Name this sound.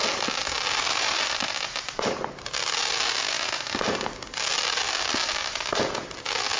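firework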